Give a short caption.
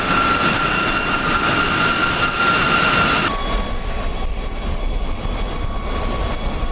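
B-52 bomber's jet engines running steadily: a high whine over a low rumble.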